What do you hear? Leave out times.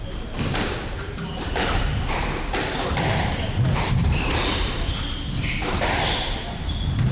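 A squash rally: rackets striking the ball and the ball hitting the court walls in a run of sharp knocks, with footsteps thudding on the wooden floor and short high squeaks in between.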